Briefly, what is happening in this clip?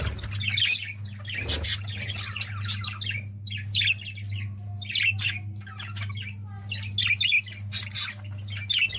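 A flock of budgerigars chattering and squawking, with many short, overlapping high calls and a steady low hum underneath.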